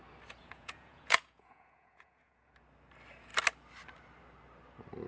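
Metallic clicks and clacks of a .22LR straight-blowback Dragunov-style rifle action being cycled by hand, the bolt carrier drawn back and run forward under its recoil spring. There is one sharp click about a second in and a close double clack about three seconds in, with lighter ticks around them.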